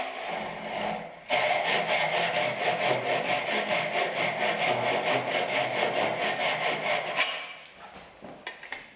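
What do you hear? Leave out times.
Japanese Ryoba pull saw cutting down the cheek of a half-lap joint with its rip-tooth edge, in runs of quick, even strokes.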